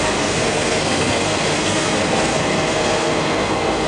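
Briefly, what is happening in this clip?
Double-stack intermodal freight train passing, its steel wheels rumbling on the rails as the last container cars go by. The rumble carries on after the tail clears.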